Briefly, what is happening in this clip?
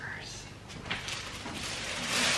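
Plastic oven bag rustling and crinkling in irregular bursts as a whole raw turkey is worked into it by hand.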